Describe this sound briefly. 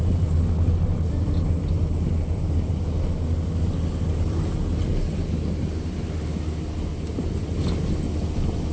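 Swat River rapids rushing over boulders, a loud steady rush of white water.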